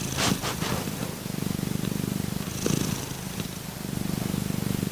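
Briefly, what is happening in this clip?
Domestic cat purring quietly and steadily, close up.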